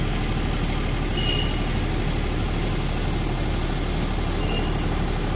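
Generator engine running steadily, a constant low hum and drone with no change in level. Two brief high beeps sound over it, a few seconds apart.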